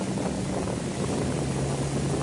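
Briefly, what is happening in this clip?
Motorboat engine running steadily under way, over wind buffeting the microphone and the rush of water past the hull.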